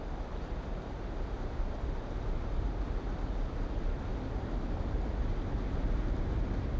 Recording of trains on "Red Bridge" in Bratislava, at this location railway line leads through city forest. Passenger train, freight trains.
Bratislavský kraj, Slovensko, 25 December 2020, 21:34